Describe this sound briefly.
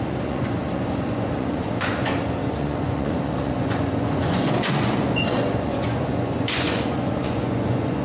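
Steady hum of a stopped R46 subway car.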